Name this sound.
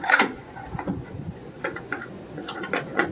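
impact driver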